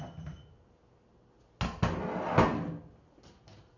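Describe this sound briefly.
Kitchen cabinet and glass containers being handled.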